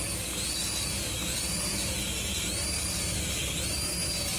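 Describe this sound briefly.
Small toy RC helicopter's motors and rotors whining.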